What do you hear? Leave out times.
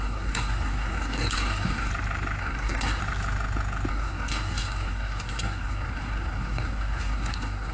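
Wind rumbling steadily on the microphone, with scattered small splashes and clicks as a person wades through icy, slushy lake water.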